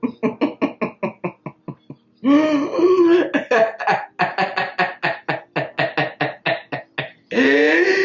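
A person laughing hard in a rapid run of short "ha" bursts, about five a second, broken twice by a longer, high, wheezing laugh, about two and a half seconds in and again near the end.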